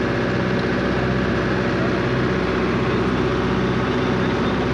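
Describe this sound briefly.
Engine idling steadily: a constant, even low drone that does not change.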